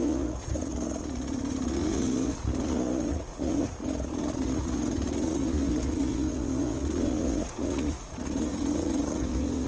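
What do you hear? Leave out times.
Beta Xtrainer 300 two-stroke enduro motorcycle engine heard from on board, revved up and down as the bike is ridden over rocks and ruts, with several short dips where the throttle is shut off.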